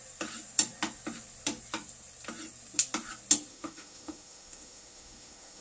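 Metal spoon scraping and knocking against a frying pan as garlic and onion are stirred in oil, over a faint steady sizzle: sautéing the garlic until it browns. The knocks come irregularly, two or three a second, and thin out near the end.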